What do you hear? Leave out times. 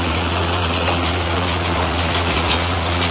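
Metso portable track crushing plant running at full work: a steady, deep machine drone with a broad rushing clatter of crushed rock pouring off the discharge conveyor onto the stockpile.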